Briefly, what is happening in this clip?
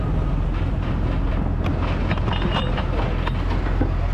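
Pulling vehicle's engine running steadily at idle, a loud low hum.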